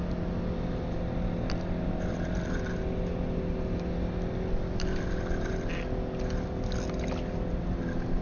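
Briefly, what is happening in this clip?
A small boat's outboard motor idling steadily.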